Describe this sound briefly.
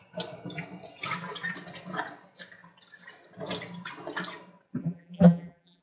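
Kitchen tap running into a stainless steel sink while a bunch of fresh dill is rinsed under it by hand.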